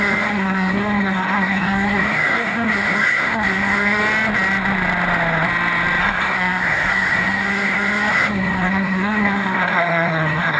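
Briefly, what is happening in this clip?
TM K9B 125cc two-stroke shifter kart engine running hard on board at racing speed.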